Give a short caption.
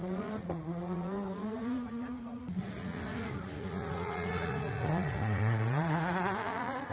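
Renault Clio Super 1600 rally cars, high-revving 1.6-litre four-cylinder engines, driven hard through a hairpin one after another. The engine pitch climbs and drops sharply again and again as the drivers lift, brake and change gear.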